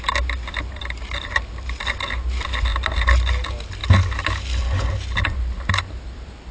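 Rustling and crackling of dry leaves and brush as a player moves quickly through forest undergrowth with an airsoft rifle, with a few sharp knocks in the middle. The noise stops about five and a half seconds in.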